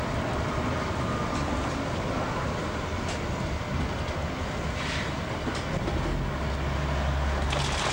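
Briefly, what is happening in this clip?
Bus engine running as the bus drives along, heard from inside the bus, its note rising and falling with speed and gear changes, with rattles from the body.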